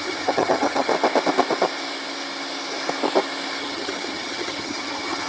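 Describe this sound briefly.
Handheld butane blowtorch burning with a steady hiss while heating a steel spindle cutter knife for oil-quench hardening.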